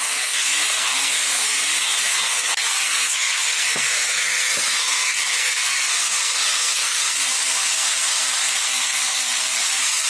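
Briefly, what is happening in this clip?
Angle grinder with a sanding pad running steadily against carved wood: a constant motor whine under the hiss of the abrasive, with a few brief knocks.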